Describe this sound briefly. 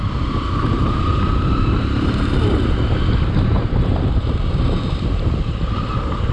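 Motorcycle riding along with a steady low rumble of engine and wind.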